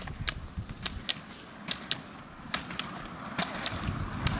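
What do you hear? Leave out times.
Roller skis skating on asphalt.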